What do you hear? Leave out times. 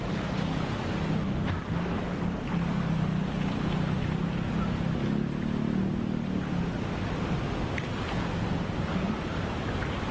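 Steady rush of waterfall water pouring into a pool.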